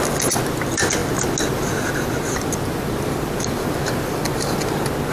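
A few faint light metallic clicks of a steel feeler gauge set's blades being fanned out on their pivot to pick a thickness, in the first second and a half, then only faint handling.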